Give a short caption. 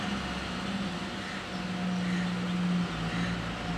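Distant engine drone.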